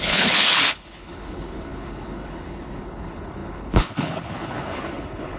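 Radioactive Rocket consumer firework rocket launching with a loud rushing whoosh lasting under a second, then about three seconds later a single sharp bang as it bursts overhead, trailing off in a brief rolling echo.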